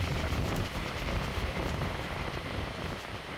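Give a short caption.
Heavy rain pouring down in a strong wind, with gusts rumbling on the microphone.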